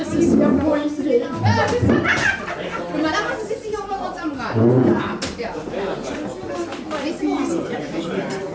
Essen-Karnap, Deutschland - Bürgerhaus
Bürgerhaus, Karnaper Str. 126, 45329 Essen